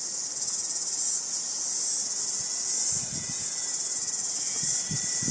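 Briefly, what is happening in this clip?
Insects chirring in a steady, high, even hiss.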